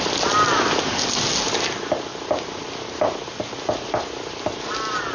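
Foamed craft clay crackling softly as it is handled and pulled apart, then a few sharp light clicks as a palette knife cuts and presses into the soft clay bun.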